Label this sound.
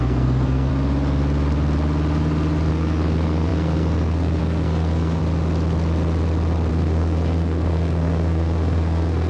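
airplane engine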